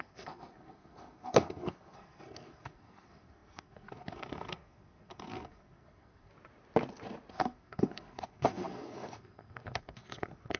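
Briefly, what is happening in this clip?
Adhesive tape being peeled off a cardboard box, crackling and tearing in irregular stretches, mixed with knocks and rustles of the cardboard being handled.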